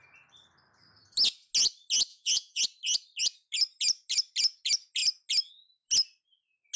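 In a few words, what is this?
lovebird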